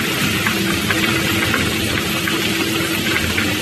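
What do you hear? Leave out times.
Pot of pork bone and vegetable soup at a rolling boil, bubbling steadily with many small pops.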